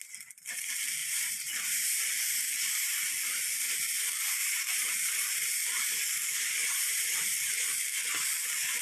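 Rice grains roasting in a dry flat pan, swept round with a bundle of bamboo sticks: a steady hissing, rustling scrape that starts about half a second in and cuts off abruptly just before the end.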